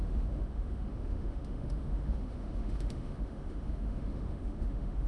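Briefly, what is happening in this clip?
A car driving on a snow-packed road, heard from inside the cabin through a dashcam: a steady low rumble of tyres and engine, with a few faint ticks.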